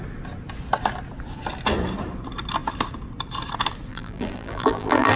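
Plastic belt cover and Torx screwdriver being handled as the cover is taken off a bike trainer: irregular small clicks and taps of tool and plastic, with a louder cluster of clacks near the end.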